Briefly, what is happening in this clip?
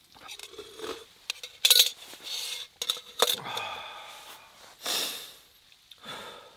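Metal cooking cup being handled and set on a small camp stove.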